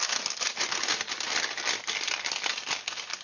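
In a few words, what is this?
paper bag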